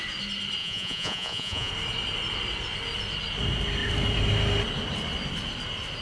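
Steady high-pitched insect trilling, with a louder low rumble for about a second around three and a half seconds in.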